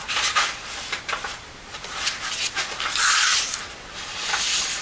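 Cardstock die-cut and foam adhesive pop dots being handled by hand: soft rustles and light clicks, with a louder papery scratch about three seconds in.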